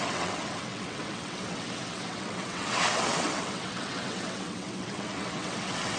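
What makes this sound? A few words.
waves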